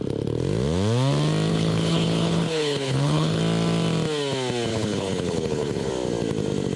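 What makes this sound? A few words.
chainsaw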